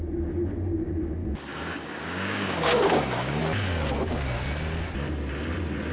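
Land Rover Defender 110 engine revving up and down as it spins its tyre on top of an RC car on tarmac. From about a second in, a harsh hiss of wheelspin joins the engine, loudest about halfway through.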